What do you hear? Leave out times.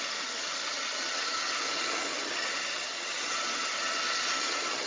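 Homemade belt grinder running while a piece of steel is held against its abrasive belt, grinding weld spatter off the metal: a steady, unbroken grinding noise over the machine's running tone.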